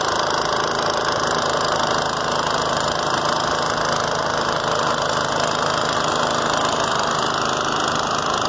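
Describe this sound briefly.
Troy-Bilt snowblower's small gasoline engine running steadily while the machine is pushed through deep snow.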